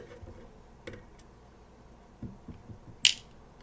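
Small clicks and knocks of a screwdriver and screws being handled on a wooden workbench, with one sharp, much louder click a little over three seconds in.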